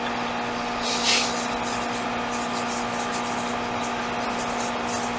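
Steady electrical hum with several fixed pitches over a constant hiss, with a brief breathy hiss a little under one and a half seconds in.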